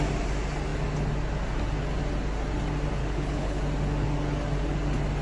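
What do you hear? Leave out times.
Steady mechanical hum and rush of an underground metro station platform: a constant low drone under an even hiss.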